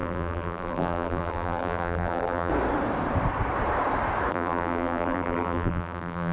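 Wind rushing over the microphone and road noise from a moving e-bike, with cars passing in the other lane. A steady low hum joins about five and a half seconds in.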